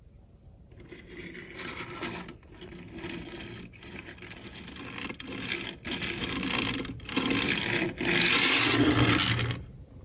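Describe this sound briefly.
Small toy pickup truck pushed across paper and a wooden table, its wheels running with a whirring, scraping sound in a string of pushes with short breaks between them. It grows louder, is loudest just before it stops abruptly.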